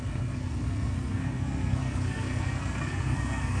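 Cruiser motorcycle engine running steadily at low speed as the bike is ridden slowly past, growing a little louder near the end as it comes closer.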